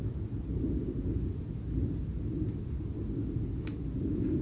Soundscapes > Nature
My garden 6:00 in the morning
Sound of my Garden (Apeldoorn, Netherlands) at 6:00 in the morning.